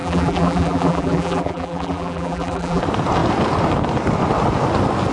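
Wind buffeting the microphone over rushing water, a steady rumbling rush that thins out briefly about one and a half seconds in and then builds again.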